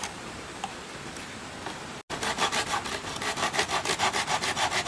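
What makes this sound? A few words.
hand saw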